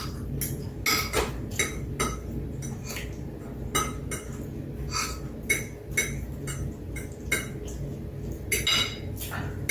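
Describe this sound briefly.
Metal spoon and fork clinking and scraping on a dinner plate while gathering and twirling fettuccine: irregular sharp clinks, some ringing briefly.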